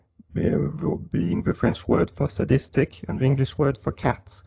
Speech > Solo speech
I'm half French half British, so that explains my accent. 2025 05 06 France.
Dare, Tascam, NT5, pseudonym, male, Rode, FR-AV2, Dare2025-07